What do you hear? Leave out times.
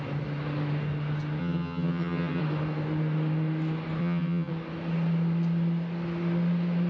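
Jet engines of taxiing airliners at taxi power. First a Boeing 777-300ER's GE90 engines give a deep hum that rises slowly in pitch.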